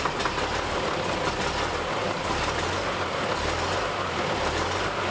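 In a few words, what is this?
truck engine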